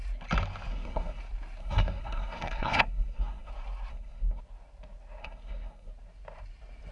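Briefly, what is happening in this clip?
Scraping and rustling with scattered knocks as a quad bike is manhandled on a dirt slope among dry leaves.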